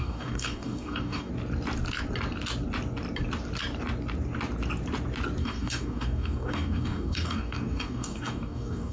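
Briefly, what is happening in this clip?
Close-miked chewing and biting of chopped raw live octopus with cucumber strips, a dense run of small clicks.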